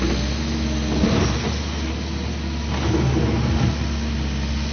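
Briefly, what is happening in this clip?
Caterpillar excavator's diesel engine running steadily as it works, with a few knocks and cracks of wood and brush being handled.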